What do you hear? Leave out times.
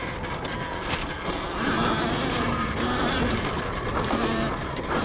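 Alta Redshift MXR electric dirt bike being ridden on trail: its drive chain clacks over the sprockets with a whine from the chain and sprockets.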